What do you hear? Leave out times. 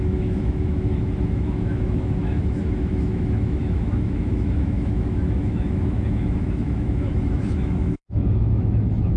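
Boeing 767 cabin noise while taxiing: the steady rumble of its jet engines at low thrust, with a held hum, heard from inside the cabin.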